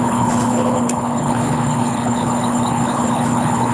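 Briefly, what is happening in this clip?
A faint, steady chorus of crickets trilling on a high, even note, over a low steady hum.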